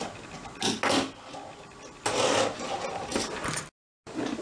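Tech Deck fingerboard flipped on a desk, clacking down with two sharp clicks about a second in, followed by a short rustle.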